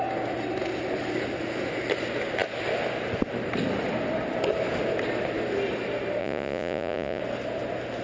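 Ice hockey skates scraping across the ice, with sharp clacks of sticks and puck several times, the loudest about three seconds in.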